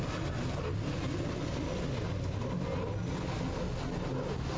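Racing jet ski engine running hard, a loud, steady drone with no breaks.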